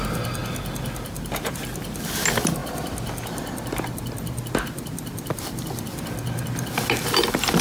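A few faint, short metallic clicks of keys on a ring being handled on a plastic parts tray, over near silence, with a brief cluster of louder clicks near the end.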